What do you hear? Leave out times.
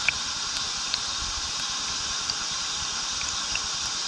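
A small waterfall pouring steadily into a stream, a constant hiss of falling water, with scattered small splashes ticking over it.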